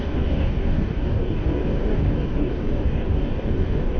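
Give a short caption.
Motorcycle engine running at a steady road speed, heard from on board, with heavy wind rumble on the microphone. The engine pitch drifts gently up and down as the throttle changes.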